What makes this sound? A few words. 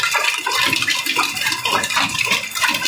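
hail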